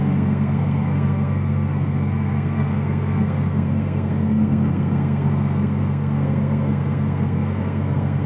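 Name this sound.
boat engine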